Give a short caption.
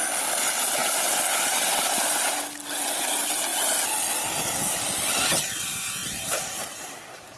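A radio-controlled car's motor running hard as the car tears across gravel, a dense mechanical buzz mixed with gravel spray.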